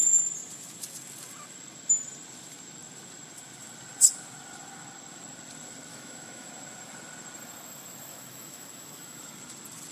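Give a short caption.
A baby macaque giving a few short, high-pitched squeaks.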